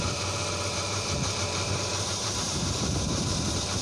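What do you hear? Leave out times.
New Holland combine harvester running: a steady engine and machinery drone.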